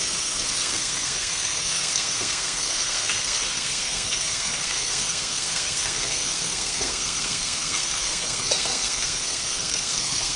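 Marinated boneless chicken pieces shallow-frying in hot oil: a steady sizzling hiss with a couple of small pops.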